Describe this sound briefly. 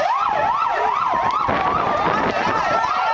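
Several police van sirens sounding at once.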